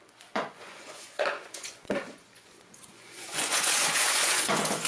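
Three sharp clicks of a knife against a china cake plate while cream is spread. Then, from about three and a half seconds in, a louder continuous crackling rustle with many small clicks.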